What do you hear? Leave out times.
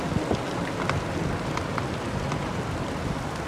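Heavy rain falling steadily, with scattered drops ticking close by.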